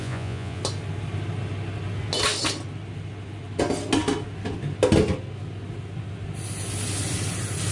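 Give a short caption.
Hot cooking water poured from a pot into a metal strainer in a stainless steel sink.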